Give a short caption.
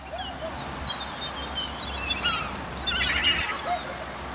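A flock of seagulls calling while they feed: short, high-pitched cries, one after another and sometimes overlapping, over a low steady rumble.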